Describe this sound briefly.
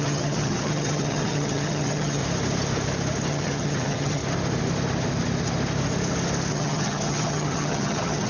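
Tractor engine running steadily and driving a cutter-thresher that is threshing barley, a continuous machine drone.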